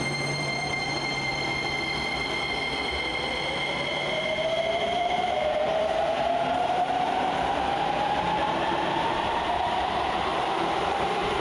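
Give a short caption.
Hokuso Railway 7500 series electric train pulling away and accelerating.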